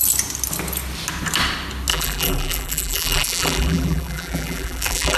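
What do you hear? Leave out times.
A bunch of keys jangling as a key goes into the lock of an aluminium-framed glass door and is turned.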